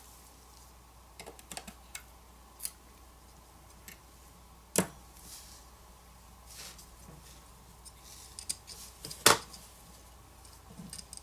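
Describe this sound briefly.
Scattered small clicks and taps of fingers handling a smartphone's main board and flex cable inside its frame as the charger-port cable connector is pressed onto the board.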